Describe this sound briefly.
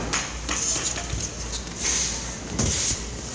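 Handling noise from a phone being carried while walking: irregular rustling and several knocks as the microphone rubs and bumps, over a steady low hum.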